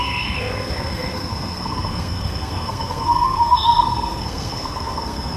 Hualong Ln., Yuchi Township 魚池鄉 - Bird and Frog sounds
Bird sounds, Frog sounds
Zoom H2n MS+XY
Nantou County, Yuchi Township, 華龍巷43號, 4 May